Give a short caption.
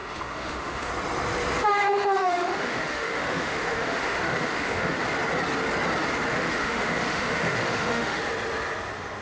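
Amtrak high-speed electric passenger train passing through a station at speed.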